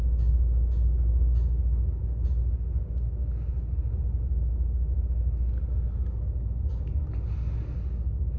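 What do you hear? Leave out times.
Fujitec elevator car travelling down its shaft.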